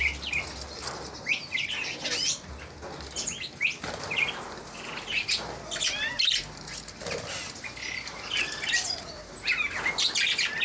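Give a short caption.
A flock of budgerigars chattering and chirping in irregular bursts of warbling calls, with wing flutters as birds fly to and from the feeding tray.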